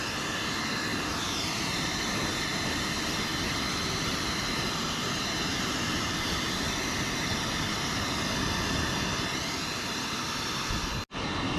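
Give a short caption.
High-velocity dog grooming dryer blowing air steadily through its hose.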